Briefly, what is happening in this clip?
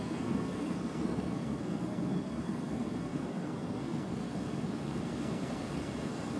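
Steady rushing of water churned up along the hull and in the wake of a patrol gunboat running at speed, mixed with wind and the low drone of its engines.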